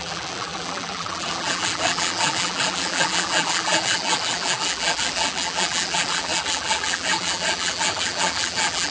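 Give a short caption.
Insects chirring steadily.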